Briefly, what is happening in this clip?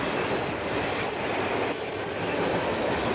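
Freight cars of a mixed train (tank cars, boxcars and covered hoppers) rolling past close by: a loud, steady rush of steel wheels on the rails, with a few brief dips.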